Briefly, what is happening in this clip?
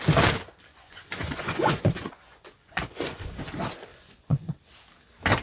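Thin plastic carrier bags rustling and crinkling in irregular bursts as groceries are unpacked, with tins and glass jars set down on a counter in occasional soft thunks.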